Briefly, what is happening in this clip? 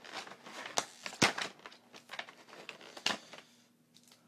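Tape being peeled off clear plastic blister packaging, the plastic crinkling, in irregular crackles and sharp snaps.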